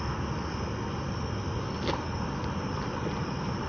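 Steady outdoor night background: a low rumble with a thin, steady high tone above it, and a single sharp click about two seconds in.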